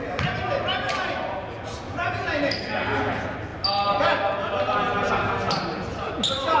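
A basketball bouncing on a hardwood gym floor, with sharp knocks at irregular intervals. Indistinct chatter from players and spectators runs underneath, echoing in the large gym.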